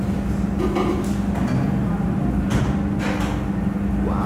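Light clicks and knocks of a fork and bamboo skewers against a plate during eating, a few scattered strikes over a steady low hum.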